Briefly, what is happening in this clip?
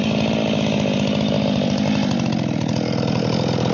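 Stihl MS 441 C-M Magnum two-stroke chainsaw bucking a log into firewood rounds. The engine holds high revs in the cut, drops off and revs back up several times between cuts.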